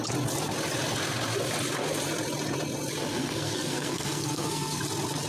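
Puri deep-frying in hot oil in a wok: the oil sizzles steadily, with a few faint clicks.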